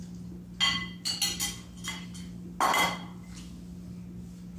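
Spoons clinking and scraping against plates and bowls while eating: a few light clinks about a second in, then a louder ringing clink about three seconds in.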